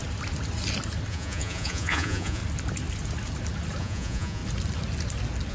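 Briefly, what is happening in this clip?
Mute swans dipping their heads and bills into shallow lake water to feed: light splashing, trickling and dripping water, over a steady low rumble.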